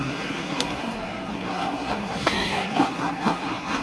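Handheld butane torch hissing steadily as it is passed over a wet layer of white acrylic paint on a canvas.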